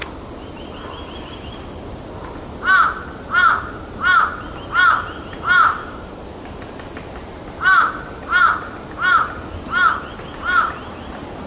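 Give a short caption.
A crow cawing: two runs of five loud, evenly spaced caws.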